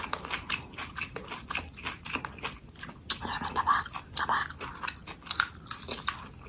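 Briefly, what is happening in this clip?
A person chewing and smacking soft food close to the microphone, with many irregular sharp mouth clicks, while eating catfish and radish from tamarind soup by hand.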